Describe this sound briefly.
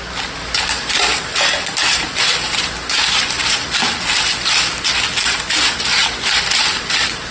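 Chopsticks tossing crisp snack chips with salad in a stainless steel basin: a dense, irregular crackling and rustling.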